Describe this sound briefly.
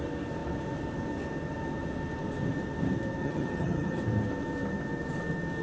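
Steady hum inside a Singapore MRT train car standing at a station, with two steady whining tones from its on-board equipment.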